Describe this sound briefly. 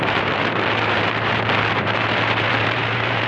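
A pickup truck's engine running steadily under heavy wind noise on the microphone, heard from the open back of the moving truck.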